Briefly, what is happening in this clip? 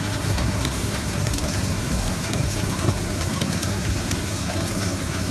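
Cubed potatoes sizzling and crackling in hot oil in a nonstick frying pan.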